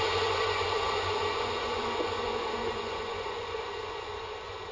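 Improved Orion rocket motor of a REXUS sounding rocket burning during ascent, heard muffled from inside the payload as a steady rushing noise with a low hum that slowly fades. A single click about two seconds in.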